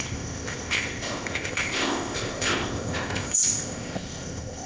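Sharp clicks and scrapes of a farrier trimming a horse's hind hoof with a hand tool, roughly one a second, the loudest a little past the middle. A steady thin high-pitched whine runs underneath.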